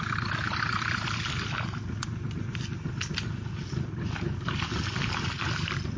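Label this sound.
fishing reel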